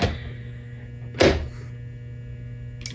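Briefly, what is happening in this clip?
Light clicks and knocks of hands handling fire alarm equipment.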